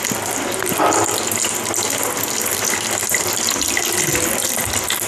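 Custard-and-milk mixture poured in a steady stream from a glass bowl into a pan of cooking vermicelli while a wooden spoon stirs, with a single sharp click about half a second in.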